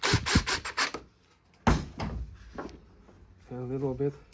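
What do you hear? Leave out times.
A hammer striking galvanized sheet-steel duct, driving two swaged pipe segments together at their beaded joint.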